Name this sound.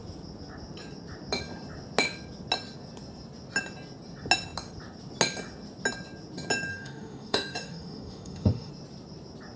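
spoon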